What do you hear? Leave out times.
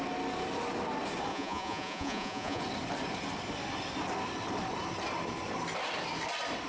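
Iyotetsu 2000-series streetcar rolling slowly past at close range, its steel wheels rumbling and clicking over the rail joints and pointwork.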